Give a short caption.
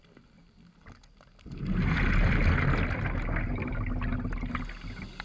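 Scuba regulator breathing heard underwater.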